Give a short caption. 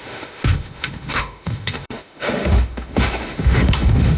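Handling noise.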